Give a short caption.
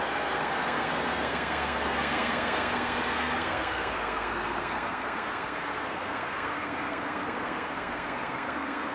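Road traffic noise.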